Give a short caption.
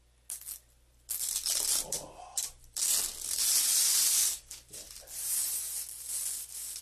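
Clear protective plastic film being peeled off a monitor's glossy plastic bezel.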